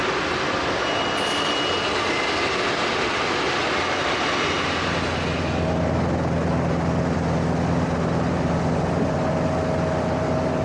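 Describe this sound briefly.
A steady mechanical rumble and hiss of a running engine.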